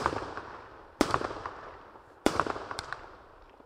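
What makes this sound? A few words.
fireworks cake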